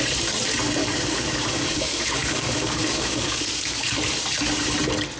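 Kitchen tap running with water splashing as raw shrimp are rinsed under it. The water shuts off near the end.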